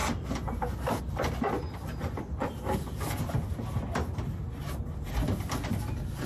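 Work noise from parts being handled: a run of light knocks, clicks and rustles at irregular intervals.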